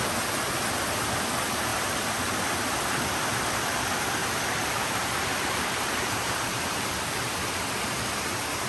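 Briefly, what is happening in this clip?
Waterfall running full after the rainy season.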